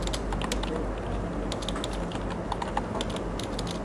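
Computer keyboard keys clicking as a short terminal command is typed: irregular keystrokes in small runs with brief pauses, over a steady low hum.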